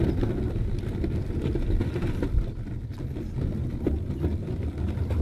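Longboard's 6-inch wheels rolling across the planks of a wooden footbridge: a steady, uneven low rumble.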